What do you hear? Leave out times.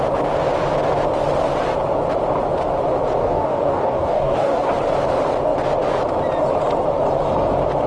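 Steady car cabin noise picked up by a dashcam.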